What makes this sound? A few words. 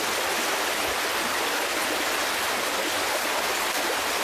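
river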